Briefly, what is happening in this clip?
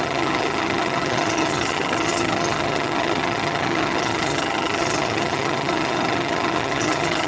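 8mm cine projector running.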